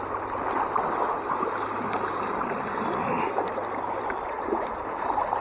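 Creek water flowing and splashing close to the microphone: a steady wash of moving water with small splashes through it.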